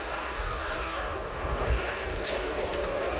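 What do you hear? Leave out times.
Electric motor and geared drivetrain of a 1/10-scale RC rock crawler whining, the pitch wavering up and down with the throttle as it crawls up a dirt slope.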